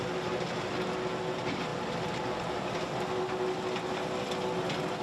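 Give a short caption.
John Deere 1025R compact tractor's three-cylinder diesel running steadily under load. It drives a Tufline RTM72 PTO rotary tiller whose tines churn through the soil.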